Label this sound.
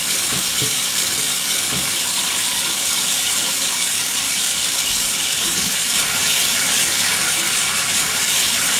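water tap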